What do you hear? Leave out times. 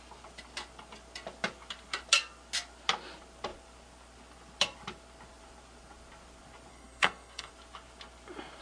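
Screwdriver backing out the spring-loaded captive screws of a CPU heatsink in a Dell T320 server: scattered clicks and ticks.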